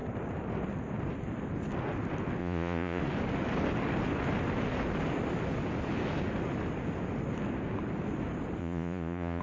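Wind rushing over a helmet-mounted camera's microphone while skiing downhill, with skis running over snow; it grows a little louder about one and a half seconds in as the skier picks up speed on the groomed slope.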